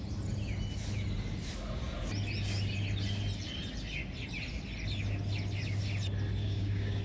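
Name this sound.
bird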